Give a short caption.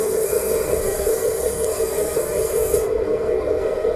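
Radio-controlled 8x8 model tow truck's wrecker boom system running with a steady hum.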